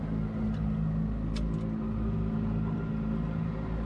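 Boat's outboard motor running steadily at trolling speed, a low even hum with a rumble beneath it; a single short click about one and a half seconds in.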